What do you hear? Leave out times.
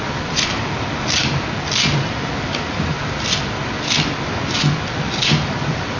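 Kitchen knife cutting raw zucchini into chunks held in the hand over a plate.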